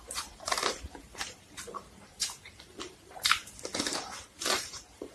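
A person biting kernels off a cob of corn and chewing it close to the microphone: irregular short crunches and mouth noises, several a second, the loudest a little past the middle.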